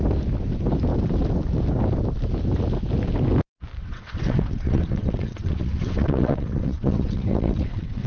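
Running footfalls on a wet tarmac lane under heavy wind noise on the microphone, with a steady running rhythm. The sound cuts out for an instant about three and a half seconds in. Near the end there is a short, high voiced sound that rises and falls.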